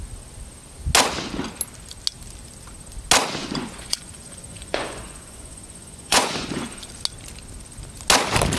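Glock 17 9 mm pistol firing four single shots a couple of seconds apart, each trailing off briefly, with fainter sharp clicks between the shots.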